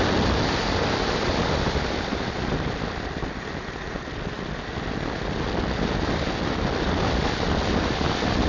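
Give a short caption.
Onboard-camera audio from a radio-controlled model plane in flight: a steady rush of wind and motor and propeller noise.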